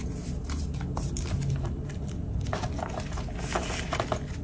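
Paper banknotes being handled and slid into a clear plastic zip-pouch cash envelope: soft paper rustling and plastic crinkling with scattered small clicks, busiest in the second half.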